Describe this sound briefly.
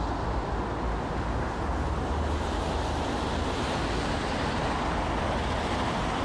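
City road traffic on a wet street: a steady hiss of tyres on the rain-soaked road with rain falling.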